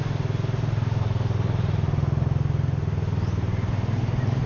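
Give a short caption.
A motorcycle passing close by.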